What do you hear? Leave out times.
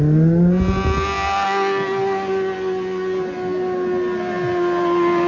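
Motorcycle engine held at high revs during a smoky burnout, the rear tyre spinning on the road.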